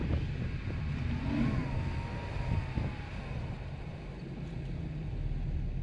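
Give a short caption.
Off-road vehicle's engine running as it drives across soft sand dunes.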